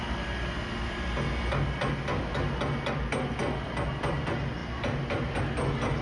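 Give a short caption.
Distillery boiler-room machinery: a steady hum.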